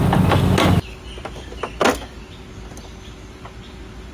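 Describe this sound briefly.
Irregular sharp clicks and taps of a Vespa LX's trim beading being worked off the metal legshield edge by hand, over a steady low hum.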